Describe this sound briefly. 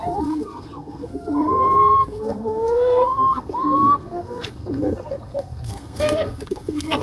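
A flock of brown laying hens clucking and calling over one another in a continuous, overlapping chorus.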